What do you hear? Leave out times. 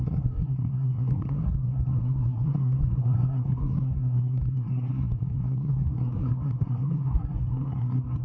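Strong wind buffeting the microphone of a bicycle-mounted camera during fast riding: a loud, steady low rumble.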